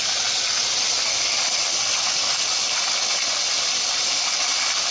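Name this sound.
compressor drain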